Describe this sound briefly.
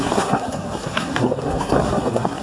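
Electric bike's tyres rolling over a loose gravel road, a steady crunching rush with small stones ticking, mixed with wind on the microphone.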